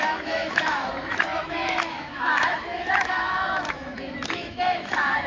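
A crowd of women and girls singing and calling out together, with sharp hand claps at uneven intervals.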